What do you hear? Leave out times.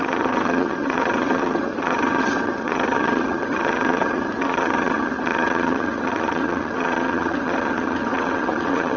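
Mill/drill spindle motor running steadily as a twist drill bores into a metal part held in a machine vice.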